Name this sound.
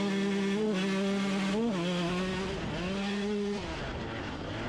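dirt bike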